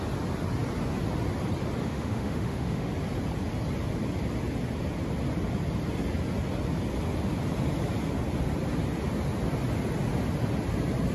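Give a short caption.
Muddy mountain creek in flood, rushing past in heavy whitewater: a loud, steady rush of water.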